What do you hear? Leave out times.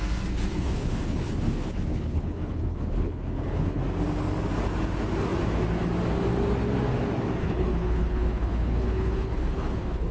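City street traffic.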